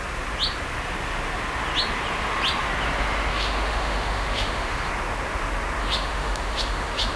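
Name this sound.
songbird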